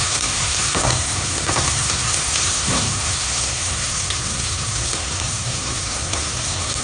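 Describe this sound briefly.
Sliced onions sizzling steadily in hot oil in a non-stick pan, with a spatula stirring and scraping through them.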